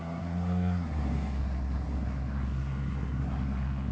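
Cummins 5.9-litre inline-six turbo diesel of a 1992 Dodge D250 running, heard from inside the cab; its note changes about a second in, then holds steady.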